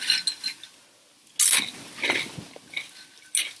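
Crunchy veggie straws being bitten and chewed, with irregular crackling crunches; the loudest is a sharp crunch about one and a half seconds in.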